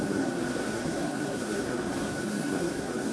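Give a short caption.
Steady machine hum at a constant pitch from the airbrush compressor and spray booth fan, under the hiss of air from a Mr Hobby PS-290 fan-cap airbrush spraying primer at about 20 psi.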